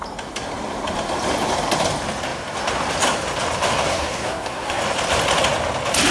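Metal roller shutter being pulled down: a continuous rattle that grows louder as it comes down, ending in two sharp clanks near the end.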